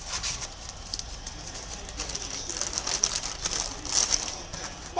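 Cardboard sleeves and plastic packaging of soldering-iron tips rustling and crinkling as they are handled, in irregular small scrapes and crackles, over a low steady hum.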